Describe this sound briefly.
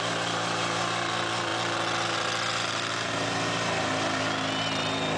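Motorcycle burnout: the engine is held at high, steady revs while the rear tyre spins against the pavement with a constant hissing scrub.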